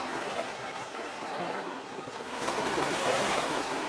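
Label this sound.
waves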